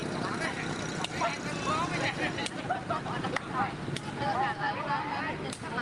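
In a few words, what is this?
hacky sack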